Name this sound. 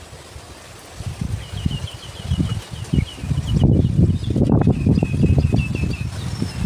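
bird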